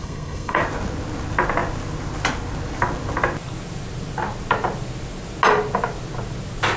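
Scattered light clicks and taps of plastic guide sticks being set down against a metal wire cooling rack and countertop, the sharpest click about five and a half seconds in.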